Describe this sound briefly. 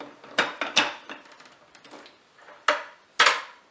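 Clinks and knocks of metal and glass as a portafilter and shot glass are set into an espresso machine.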